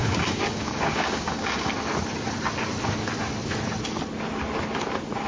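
Miniature American Shepherd puppies moving about their pen: scattered light clicks, taps and rustles of paws and claws on the blanket, the pellet-litter tray and its plastic rim. A brief low rumble of the camera being handled comes near the start.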